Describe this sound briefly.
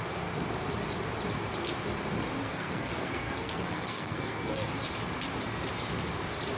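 Rain falling on a wet street: a steady hiss with scattered sharper drop sounds.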